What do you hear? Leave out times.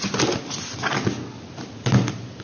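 Paper pages and cut-out paper pieces of a handmade spiral-bound paper book rustling and crinkling as they are flipped over.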